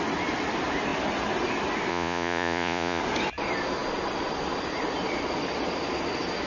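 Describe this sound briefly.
Steady rush of a small waterfall and stream.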